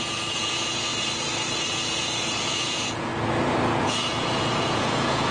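Mars 700 hovercraft's engine and lift/thrust fans running steadily at speed, a loud droning whine with several steady tones, heard from inside the cabin. About two and a half seconds in, the high whine drops away for about a second, then returns.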